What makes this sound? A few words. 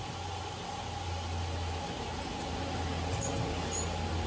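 fuel pump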